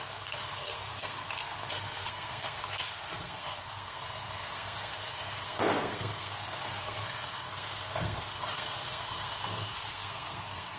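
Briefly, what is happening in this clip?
Pot of tomato and seafood soup with baby octopus and cuttlefish sizzling over the heat in a large aluminium pot, stirred with a wooden spoon. A steady hiss runs throughout, with a few sharp knocks.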